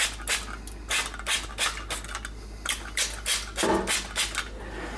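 Hand-pumped oil spray bottle of avocado oil giving a quick run of short, hissing spritzes, about two to three a second, about a dozen in all.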